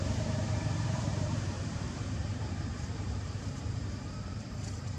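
Steady low rumbling background noise, with no distinct sound standing out.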